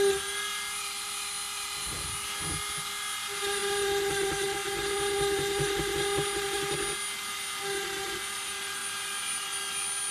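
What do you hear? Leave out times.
Dremel rotary tool running with a steady high whine, its engraving bit grinding into weathered wood.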